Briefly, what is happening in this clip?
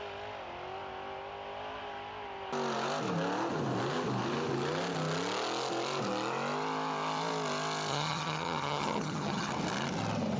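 Off-road rock bouncer buggy's engine revving hard, its pitch rising and falling again and again as the throttle is worked on and off.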